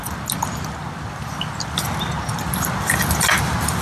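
A cougar licking and chewing a treat off the end of a wooden feeding stick: faint wet mouth and chewing sounds with scattered small clicks. There is one sharper click about three and a half seconds in.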